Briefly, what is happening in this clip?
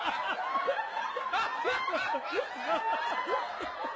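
An audience laughing, many voices at once.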